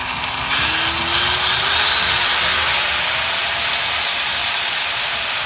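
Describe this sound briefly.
Bosch GWS 900-100S variable-speed angle grinder with a 4-inch turbo diamond blade starting up and cutting ceramic tile. Its motor whine rises in pitch and falls back again.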